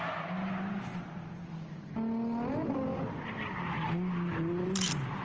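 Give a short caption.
Drift car engines revving up and down as the cars slide through a corner, their tyres squealing and skidding.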